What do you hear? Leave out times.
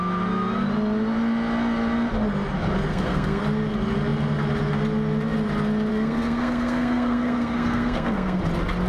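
Ford Cortina race car's engine heard from inside the car while it is driven hard, its revs climbing and dropping several times as the driver works through the gears.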